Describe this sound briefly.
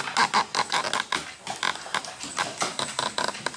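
Dogs play-fighting on a wooden floor: a rapid patter of claws and scuffling.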